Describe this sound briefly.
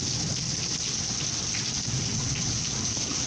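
A steady high-pitched hiss full of fine crackling.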